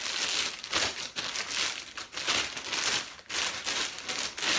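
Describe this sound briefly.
Clear plastic bag crinkling and rustling as it is worked off a fishing rod, in irregular crackles with sharper ones now and then.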